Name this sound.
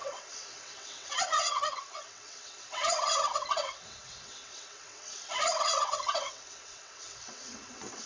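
turkey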